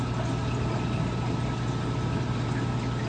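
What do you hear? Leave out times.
Reef aquariums' water circulation: a steady trickle and splash of running water over a low, even pump hum.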